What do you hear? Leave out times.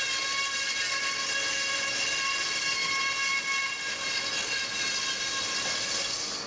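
Band saw cutting lengthwise through a whole frozen tuna.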